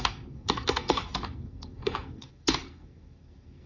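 Plastic keys of a desktop calculator clicking as a subtraction is keyed in: a quick run of presses in the first second and a half, a few more, then one last sharper press nearly three seconds in.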